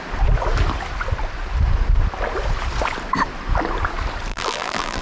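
Footsteps wading through a shallow, stony creek: water sloshing and splashing around the feet at an irregular walking pace, with a few low thuds.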